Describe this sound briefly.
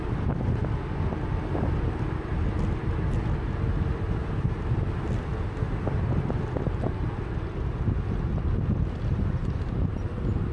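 Wind buffeting the microphone of an action camera on a moving e-bike, a loud, steady low rush of riding noise with a few light knocks from the road.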